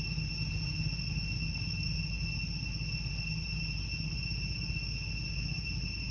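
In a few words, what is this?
insects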